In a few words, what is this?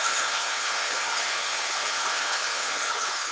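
circular saw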